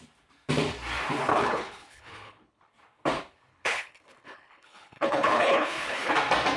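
Particleboard panels of an IKEA Malm chest of drawers being smashed and clattering, in two loud spells of about two seconds each with a couple of short sharp bangs between them.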